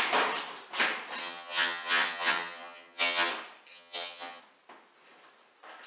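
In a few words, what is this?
ratchet wrench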